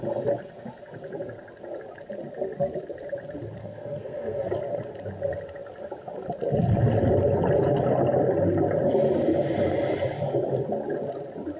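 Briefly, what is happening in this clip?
Scuba regulator breathing heard underwater: bursts of exhaled bubbles rumbling and gurgling past the camera, with a hiss during the bursts.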